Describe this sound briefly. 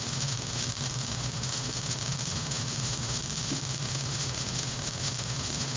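Yaki manjū buns on a grill, the miso glaze sizzling and crackling over a steady low hum.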